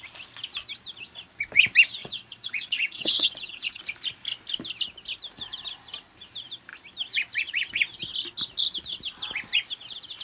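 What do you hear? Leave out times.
A group of baby chicks peeping almost without pause.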